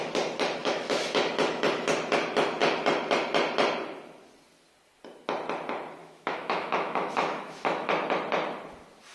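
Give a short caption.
A hammer tapping rapidly on a granite strip to bed it level into wet mortar.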